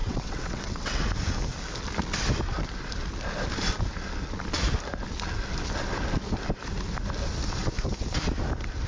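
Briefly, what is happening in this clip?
Mountain bike ridden fast down a dirt woodland trail: steady wind buffeting on the camera microphone over the rumble of the tyres, with frequent short knocks and rattles as the bike hits bumps and roots.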